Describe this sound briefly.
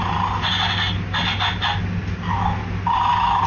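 Bad Dog bone-stealing game toy playing its snoring sound through its small built-in speaker.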